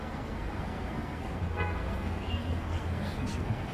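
Street traffic: a steady low engine drone from passing vehicles, with a brief vehicle-horn toot about two seconds in.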